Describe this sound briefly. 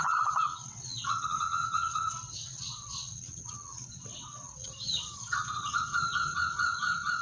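Male zebra dove (perkutut) cooing.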